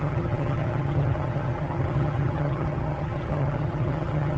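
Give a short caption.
Steady low outdoor rumble with slow swells in level and no distinct events, strongest in the bass.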